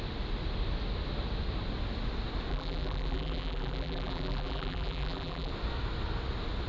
In the square outside the station
Wuri District, Taichung City, Taiwan